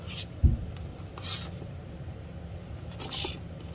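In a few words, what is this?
banknotes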